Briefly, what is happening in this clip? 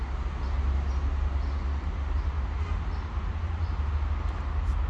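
Cats eating dry kibble.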